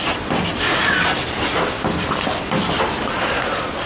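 Chalk writing on a blackboard: faint scratching strokes with a few sharper taps as a word is written.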